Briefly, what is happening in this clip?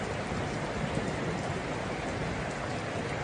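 Heavy rain falling steadily, with low rolling thunder rumbling underneath.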